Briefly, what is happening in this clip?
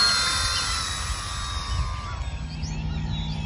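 Electric motor and propeller of a 48-inch electric-converted Pronto RC sport plane throttling up for takeoff.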